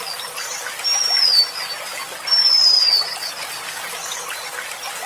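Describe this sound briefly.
Female oriental magpie-robin calling.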